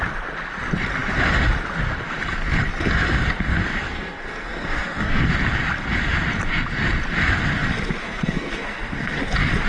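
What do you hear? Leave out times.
Kayak paddle strokes splashing in river current, over a steady rush of water around the hull.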